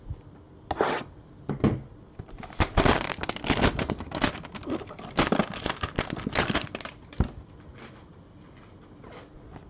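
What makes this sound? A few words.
card packaging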